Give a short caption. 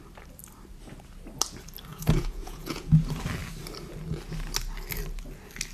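A person biting and chewing pepperoni and beef pizza.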